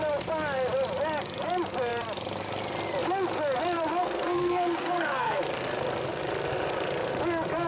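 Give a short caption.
Racing lawn mower engines in the governed class running hard around a dirt oval, a steady drone whose pitch wavers and glides as the mowers pass.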